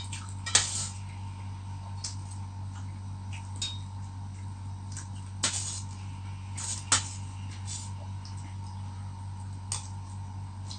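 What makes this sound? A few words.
spoon and bowl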